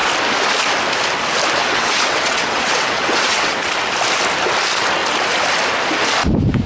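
Steady rain hissing on standing floodwater, swelling and fading every half second or so. Near the end it cuts off abruptly to a quieter, lower rush of water.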